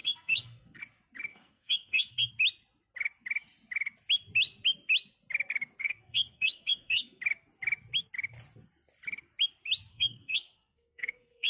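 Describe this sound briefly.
Kutilang emas (ruby-throated bulbul) singing: short, bright, upward-slurred chirps in quick runs of three or four.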